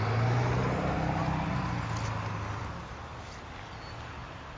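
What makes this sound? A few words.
vehicle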